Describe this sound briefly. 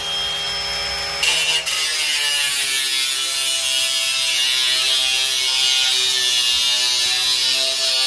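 Cordless angle grinder cutting through a steel oil drum, its motor whining steadily while the disc grinds the metal, the pitch wavering under load; its battery is nearly flat.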